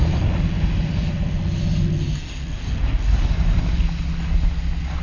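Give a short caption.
Sportfishing boat's engines running steadily under way, with wind and wake noise.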